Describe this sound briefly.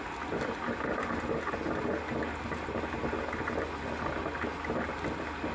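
Ninja drip coffee maker brewing: a faint, dense run of small irregular crackles and bubbling sounds over a low hum. It keeps brewing without stopping or beeping, a sign that clearing air from the water lines has fixed the 'five beeps' brewing fault.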